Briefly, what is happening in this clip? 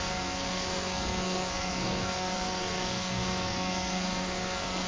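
Steady electrical hum over a constant hiss, with no other sound.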